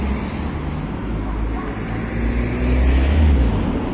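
Low rumble of motor traffic in a city street, swelling to its loudest about three seconds in, then easing off.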